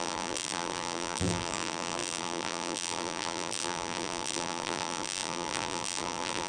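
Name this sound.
static electricity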